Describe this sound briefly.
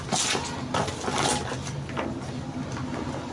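Dried leaf wrapping of a chikwangue (Congolese cassava bread) bundle crinkling and crackling as it is peeled open by hand, in a series of separate sharp rustles.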